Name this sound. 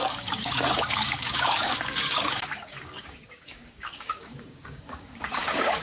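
water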